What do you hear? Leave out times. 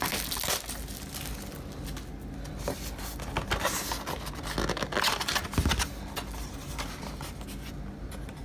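Plastic shrink wrap being torn and crinkled off a sealed box of trading cards, and the cardboard box being opened.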